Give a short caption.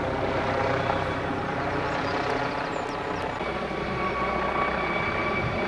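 Police helicopter flying low overhead: the steady beat of the rotor together with the whine of the turbine.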